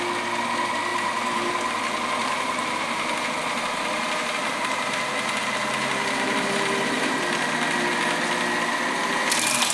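Motorised Micro Vue microfilm reader winding film fast onto its reel: a steady motor whir with a high whine that climbs slightly towards the end.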